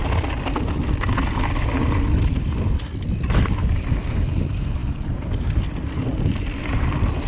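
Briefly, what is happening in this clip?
Mountain bike descending a dirt and gravel trail at speed: tyres rolling and skittering over the loose surface with constant short rattles and clatter from the bike, under a steady rush of wind on the microphone.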